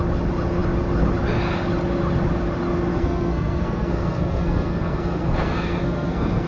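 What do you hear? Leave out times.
A party boat's engine running steadily with a low hum, over a wash of water and wind.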